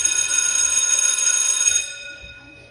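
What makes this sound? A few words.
alarm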